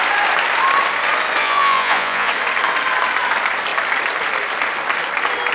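Audience applauding steadily, with a few cheering voices about a second in.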